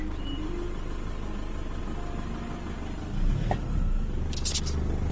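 Toyota Hilux pickup engine running steadily, heard from inside the cab, with a low thump about three and a half seconds in and a few short clicks just after.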